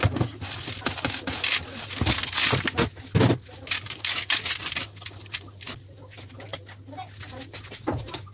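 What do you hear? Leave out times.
Coarse salt crunching and scraping as hands scoop it and pack it over whole fish in a plastic bucket, in irregular gritty rustles and clicks.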